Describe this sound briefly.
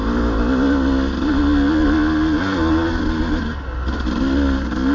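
Dirt bike engine revving up and down as it is ridden, its pitch rising and falling again and again, with occasional knocks.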